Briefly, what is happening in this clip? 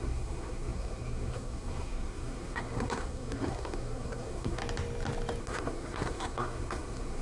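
Rockwell-rated hardness test files scratched against the steel needle bar of a Juki HZL-27Z sewing machine: scattered light scrapes and clicks of the tool tips on metal as each file is tried. A faint steady hum runs underneath.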